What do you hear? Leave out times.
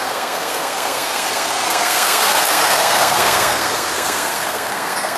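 Car tyres hissing on a wet road as traffic passes.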